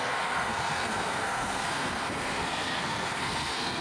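Passenger train of express coaches passing close by at speed: a loud, steady rush of wheels on rails and air.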